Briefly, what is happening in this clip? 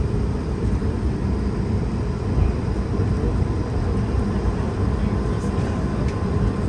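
Airbus A220-300 cabin noise while taxiing, heard from a window seat beside its Pratt & Whitney PW1500G geared turbofan: a steady low rumble of the engines at idle with a faint steady whine.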